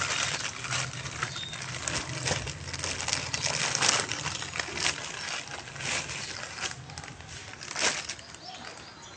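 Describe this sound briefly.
Clear plastic packaging bag crinkling and rustling in uneven swells as a toy tractor is pulled out of it.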